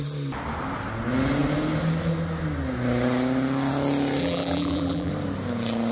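Audi A6 2.0 TDI diesel with a straight-through turbo-back exhaust, driving past under acceleration. The exhaust note rises, holds steady, then drops near the end.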